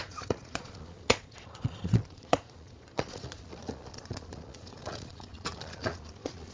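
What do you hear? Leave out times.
A wood-burning stove being tended: irregular crackling, rustling and sharp wooden knocks in a small room.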